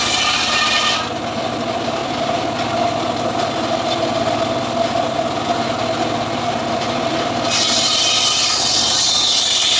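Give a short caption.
Homemade circular saw bench ripping mahogany slabs.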